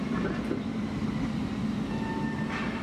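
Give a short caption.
Tatra T3 tram running over the tracks and points of a junction.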